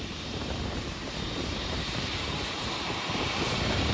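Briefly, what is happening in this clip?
Jet airliner engines running, a steady high whine over a rumble that grows slightly louder over the span, with wind buffeting the microphone.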